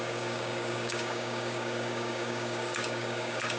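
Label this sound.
keyboard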